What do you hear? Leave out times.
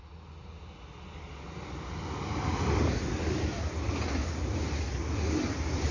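ICE high-speed train passing through a station at speed.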